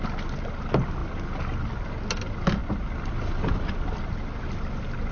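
Steady low rumble aboard a sea-fishing boat, the boat's running noise and water, with a few short sharp clicks and knocks about a half, two, two and a half and three and a half seconds in.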